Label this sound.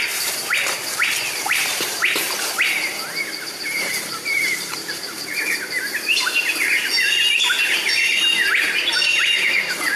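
bird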